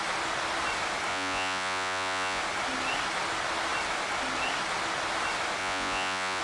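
Steady rushing noise like running water, with faint short chirps and low short tones repeating about every one and a half seconds.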